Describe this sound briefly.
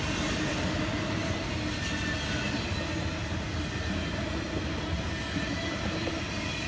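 Norfolk Southern double-stack intermodal freight train rolling past.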